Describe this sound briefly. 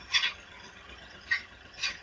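Sharp, irregular plastic clicks and snips as nylon zip ties are tightened and their tails cut off around a tractor's hydraulic hoses, over a low steady hum.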